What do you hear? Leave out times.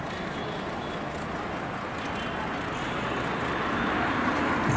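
Diesel locomotive hauling a passenger train slowly through a station yard: a steady running noise.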